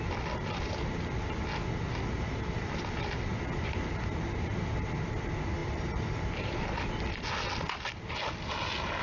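Steady wind rumble buffeting the microphone of a camera lying on the ground. Near the end comes one sharp crack of a bat hitting a pitched ball.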